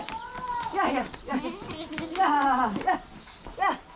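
Goat bleating several times in a row, each call wavering in pitch, the loudest about two and a half seconds in.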